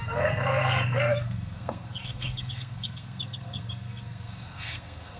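An adult chicken calls for about a second, then Malaysian serama chicks give a run of short, high, falling peeps, about four a second, over a steady low hum.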